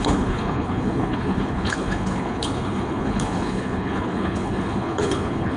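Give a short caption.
A metal spoon clinking and scraping against a stainless steel bowl and a ceramic bowl while eating, with about six short, sharp clinks spread through.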